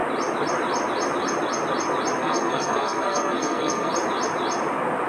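A bird calling a fast, even series of short, high, falling notes, about four a second, stopping about four and a half seconds in, over a steady background hiss.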